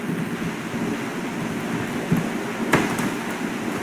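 A few computer keyboard keystrokes, the sharpest click about three seconds in, over a steady hiss of room noise.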